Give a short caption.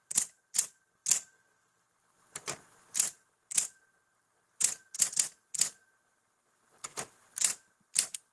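Royal Apollo 10 electric typewriter typing one key at a time: about twenty sharp clacks of the motor-driven typebars hitting ribbon and paper, at an uneven pace in short groups with brief pauses between words. A faint steady hum from the running motor lies beneath.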